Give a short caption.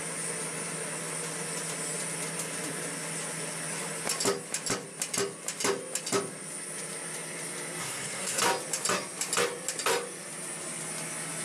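A low-recoil air hammer strikes a red-hot steel bar on its die in five bursts of several quick, sharp metallic blows. A steady hum runs in the background.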